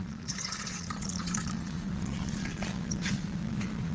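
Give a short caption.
Water from the piezometer connection tubes splashing into a plastic jug as the lines are bled of air bubbles.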